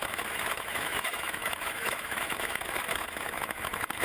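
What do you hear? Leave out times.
Traxxas radio-controlled truck driving over grass, heard from a camera mounted on it: its running gear and wind on the microphone make a loud, dense noise.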